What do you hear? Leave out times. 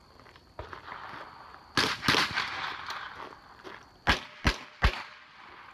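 A string of about fifteen rifle shots fired in pairs and short groups, with metallic ringing from struck steel targets carrying on after the last shots.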